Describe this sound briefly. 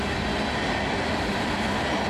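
UCEX coal hopper cars of a Union Pacific coal train rolling past on the rails: a steady, loud noise of steel wheels running on track.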